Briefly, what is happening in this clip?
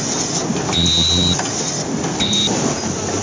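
Paper cup forming machinery running.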